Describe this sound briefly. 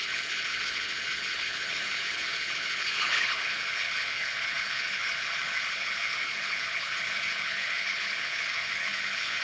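Sound decoder of a Piko H0 model of the DR class 118 diesel locomotive playing the diesel engine running steadily through the model's small speaker.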